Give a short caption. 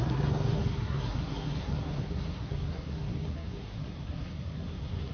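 Steady low rumble of wind buffeting the microphone, with a fainter hiss above it.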